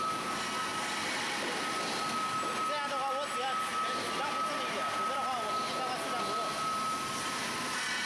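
Horizontal metal-cutting band saw cutting through a metal tube: a steady high whine over a noisy machine-shop din. The whine stops near the end.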